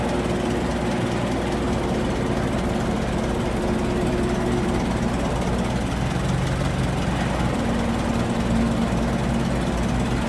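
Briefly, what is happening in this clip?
1923 Ford Model T's four-cylinder side-valve engine running steadily at low speed while the car rolls slowly.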